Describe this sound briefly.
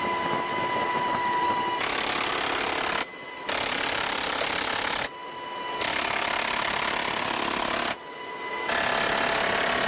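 Inside an HH-60 Pave Hawk helicopter.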